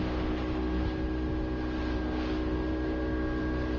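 Yamaha Enduro 75 two-stroke outboard on a panga running at a steady speed, with a rushing hiss of water and wind over it. It cuts off suddenly near the end.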